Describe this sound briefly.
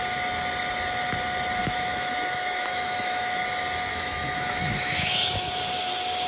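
TIG welding arc fusing a broken carbon-steel bandsaw blade with ER70S-2 filler wire.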